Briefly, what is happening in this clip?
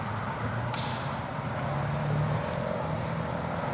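Bucket truck's engine running steadily with a low hum while the boom is raised.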